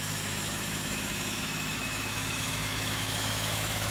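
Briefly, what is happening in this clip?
Small three-cylinder diesel engine of a compact tractor running steadily while the tractor drives, cutting in suddenly a moment in. The engine has just been rebuilt with a new crankshaft, connecting rods, pistons and sleeves.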